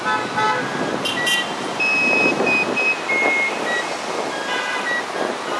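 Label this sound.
car horn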